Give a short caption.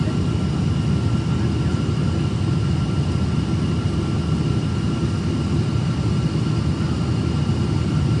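Steady low rumble of jet engines and airflow heard inside a Boeing 777-200's cabin during descent, with faint steady whine tones riding above it.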